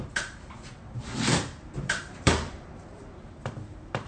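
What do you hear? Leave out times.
Laundry being hung on a folding clothes drying rack: rustling fabric and scattered light clicks.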